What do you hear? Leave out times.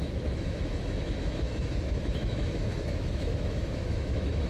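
Norfolk Southern freight train of loaded tank cars rolling past: a steady rumble of steel wheels on rail with light scattered clicks.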